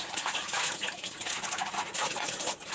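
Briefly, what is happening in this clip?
Paya stew simmering in a clay matka on low flame.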